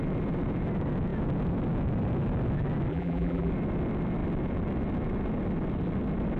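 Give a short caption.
Electric motor and propeller of a battery-powered FPV model aircraft in flight, a steady whine over loud rushing noise.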